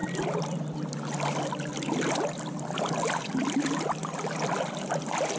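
Shallow river water sloshing and splashing irregularly around a landing net held in it, as a caught shad is moved about to revive it before release; the splashing gets busier from about a second in.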